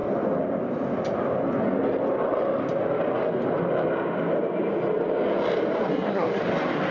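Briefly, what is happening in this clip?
Jet noise from a Sukhoi Su-35 fighter's twin turbofan engines as the aircraft manoeuvres overhead.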